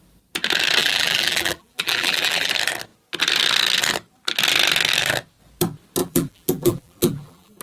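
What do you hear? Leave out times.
Small magnetic balls clicking sharply together, many separate clicks as strips of balls are snapped onto a magnet-ball structure.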